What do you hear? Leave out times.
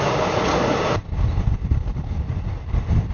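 Passenger train running along the line: a continuous rumble of the carriage on the rails.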